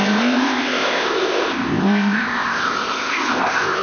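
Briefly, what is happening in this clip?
Small rally cars, a Suzuki Swift and Fiat Seicentos, driven hard one after another, engines revving high, dropping and climbing again through gear changes several times over.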